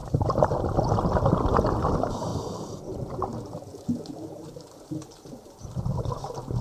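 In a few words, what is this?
water bubbles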